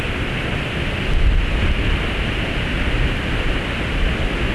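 Wind buffeting the microphone as a steady rush with a stronger gust about one and a half seconds in.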